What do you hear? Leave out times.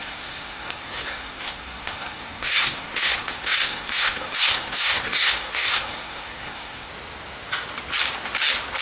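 Ratchet clicking in quick back-and-forth strokes, tightening the hose clamps on a cold air intake: a short run of about eight strokes, a brief pause.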